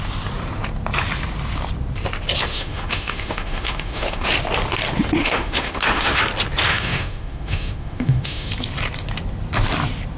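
Graph-paper pattern pieces rustling and sliding on a cutting mat as they are handled and laid out, in irregular short swishes and crinkles.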